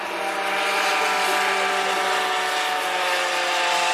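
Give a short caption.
Several small 50 cc two-stroke kart engines racing round the circuit, their high whines overlapping and rising and falling in pitch as the karts accelerate and brake.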